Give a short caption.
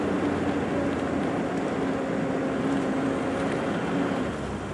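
Steady road noise from inside a moving vehicle, with tyres and engine humming at speed.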